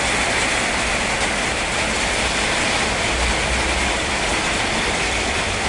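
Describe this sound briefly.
Fairly heavy rain falling steadily, a dense even hiss.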